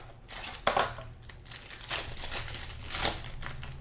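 Clear plastic cellophane wrapping on a trading-card mini box crinkling and rustling as hands pull it off, in irregular crackles with louder rustles about a second in and again near the end.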